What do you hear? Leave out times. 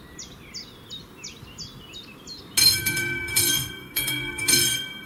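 Birds singing.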